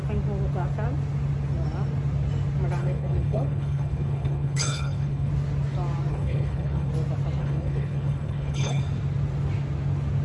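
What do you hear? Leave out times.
Loud, steady low hum of commercial kitchen ventilation, with faint voices underneath.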